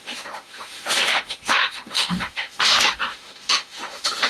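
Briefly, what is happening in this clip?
Paper and fabric being handled at a heat press.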